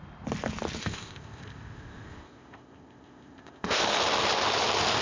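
A car tyre rolls over foil-wrapped candy eggs with a short run of sharp crackling crunches. About four seconds in, a much louder, dense crunching lasts about a second and a half as the tyre crushes a pile of crunchy cheese puff balls.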